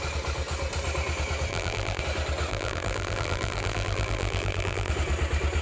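Honda XR250 Tornado's air-cooled single-cylinder four-stroke engine idling steadily, with an even, rapid pulse from its exhaust.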